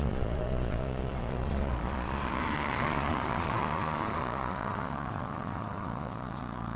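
A road vehicle passing, its tyre and engine noise swelling to a peak about two and a half seconds in and then fading away.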